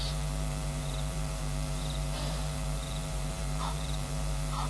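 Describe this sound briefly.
Steady electrical mains hum running through the webcam's audio feed, with faint short animal chirps and calls scattered over it.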